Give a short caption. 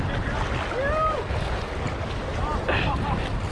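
Wind buffeting the microphone over the wash of surf and choppy sea.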